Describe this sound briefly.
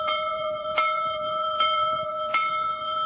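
An Amtrak train of double-deck Superliner cars rolls past, with steady wheel-on-rail noise.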